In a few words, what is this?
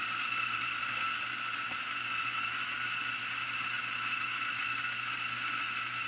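coffee grinder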